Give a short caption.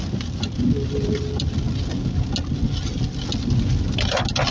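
Scattered raindrops patter on a car's windscreen and roof over the low rumble of tyres on a wet road.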